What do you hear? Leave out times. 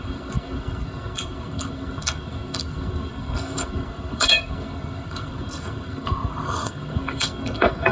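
A man chewing grilled pork barbecue and biting it off a skewer, with scattered sharp clicks.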